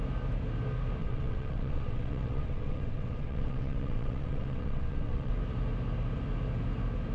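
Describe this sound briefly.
Case IH CS 86 tractor engine running steadily at road speed, heard from inside the cab, a constant drone with the tyres on the road.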